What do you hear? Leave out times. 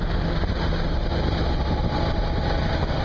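Suzuki V-Strom 650's V-twin engine running at cruising speed on the open road, mixed with steady wind and road noise. Its note drifts gently up and down with speed.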